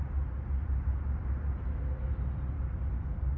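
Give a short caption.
Steady low outdoor rumble with faint high bird chirps.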